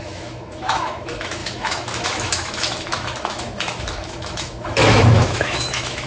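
Scattered light clicks and taps close to the microphone, then a loud, short rush of noise with a low thud in it about four and a half seconds in.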